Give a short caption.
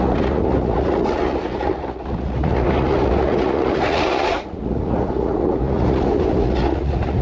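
A snowboard scraping over packed snow during a run, the sound swelling and easing with each turn, with wind buffeting the microphone.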